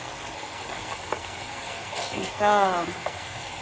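Prawn curry sizzling in a pan on the stove, a steady hiss with a couple of faint clicks.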